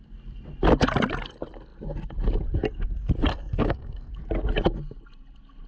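Water splashing and sloshing in irregular loud surges, several of them between about a half and four and a half seconds in.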